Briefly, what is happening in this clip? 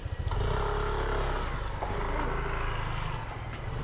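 A vehicle engine running with a steady low pulsing rumble.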